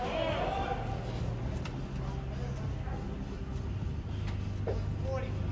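Room tone of a hall: a steady low hum with faint, indistinct voices in the background and a few light clicks.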